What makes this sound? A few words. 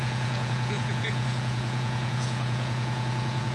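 vehicle engine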